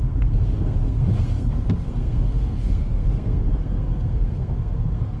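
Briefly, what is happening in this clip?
Inside the cabin of a 2014 GMC Terrain with its 2.4-liter four-cylinder, slowing down and turning around on a wet road: a steady low engine and road rumble.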